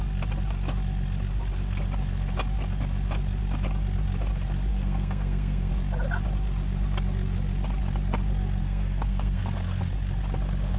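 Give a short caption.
Mini excavator's engine running steadily while it grades dirt, with scattered clanks and clicks over the engine note.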